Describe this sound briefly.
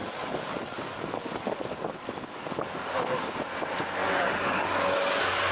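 Wind and road noise on a camera moving with a group of road bikes, with scattered small clicks and rattles.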